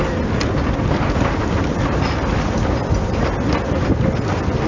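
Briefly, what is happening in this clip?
La Trochita's narrow-gauge train running along the rails, heard from beside a wooden coach: a steady rumble from the wheels and running gear with irregular clicks and clacks over rail joints and points.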